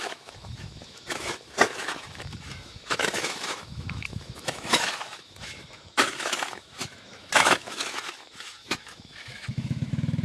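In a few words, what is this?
digging tools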